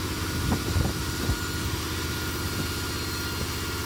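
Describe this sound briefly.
Large vertical band saw running steadily with a low, even machine drone.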